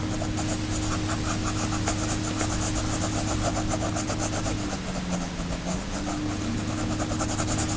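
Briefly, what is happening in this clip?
Drawing pencil scratching and rubbing on paper in quick, repeated small strokes as shading is laid in. A steady low hum runs underneath and shifts pitch a few times.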